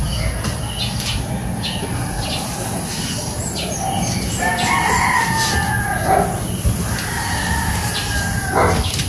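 A rooster crowing faintly, one long drawn-out call starting about halfway through.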